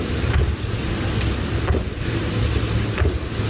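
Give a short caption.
Trainers landing on a tiled floor in squat jumps.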